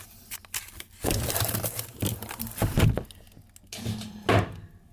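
Frozen food packages being shifted in a packed freezer: plastic wrap and cardboard crinkling and rustling in irregular spurts, with one sharp knock about four and a half seconds in.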